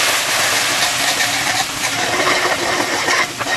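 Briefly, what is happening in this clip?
A splash of water poured into hot oil with fried onions and ginger-garlic paste in a steel pot, sizzling loudly.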